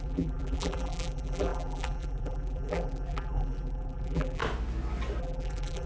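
A cardboard trading-card hobby box being handled by hand and opened, its lid lifted off to show the packs. Scattered brief scrapes, taps and rustles, over a steady low hum.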